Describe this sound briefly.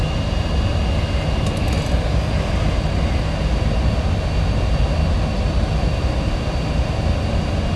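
Hot air gun blowing steadily, a constant rushing hiss with a faint high whine, shrinking heat-shrink tubing over a drone's receiver antenna wire.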